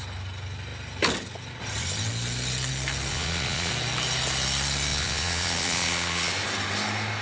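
A single sharp knock about half a second in, then a small car's engine rising in pitch as it pulls away, running steadily, and fading near the end.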